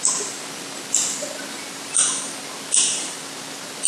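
Computer mouse buttons clicking faintly, about six clicks roughly a second apart, the last two in quick succession.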